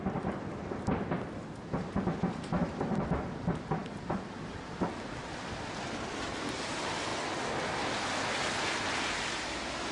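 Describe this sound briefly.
Fireworks display: a dense, rapid run of aerial shells bursting, booms and crackle overlapping.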